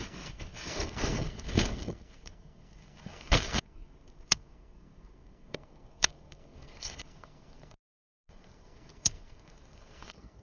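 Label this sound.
knocks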